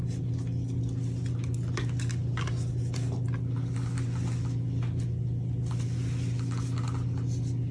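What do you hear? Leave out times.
Steady low hum.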